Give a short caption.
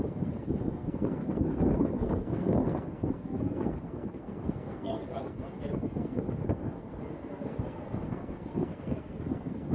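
Wind buffeting the microphone in an uneven low rumble, with indistinct voices of people around.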